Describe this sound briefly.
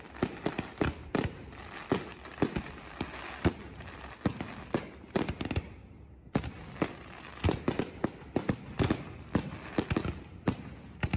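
Aerial fireworks display.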